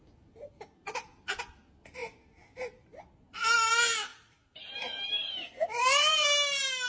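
Infant crying: short faint whimpers at first, then a loud cry about three and a half seconds in and a longer wail that falls in pitch near the end.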